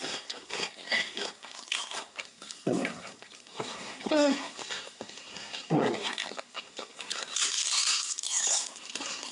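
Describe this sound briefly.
People eating with their hands, biting and chewing crisp kerupuk crackers: scattered crunches and clicks.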